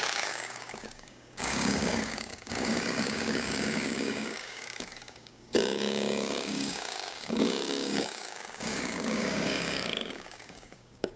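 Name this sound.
electric knife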